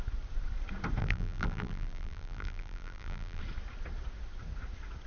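Oars of an aluminium rowboat pulling through lake water, with a cluster of splashes and knocks about a second in and fainter ones later, over a steady low rumble.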